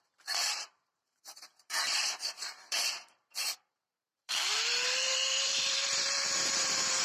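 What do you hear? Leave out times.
Handheld angle grinder cutting through a steel saw blade: a steady grinding shriek, its motor whine rising each time the disc comes free and sinking under load.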